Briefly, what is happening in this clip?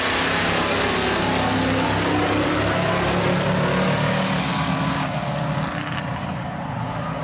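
Engines of a pack of stock pickup race trucks running together on an oval track: a loud, steady drone of several engines at once.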